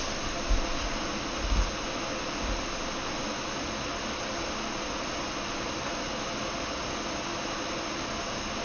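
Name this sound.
computer keyboard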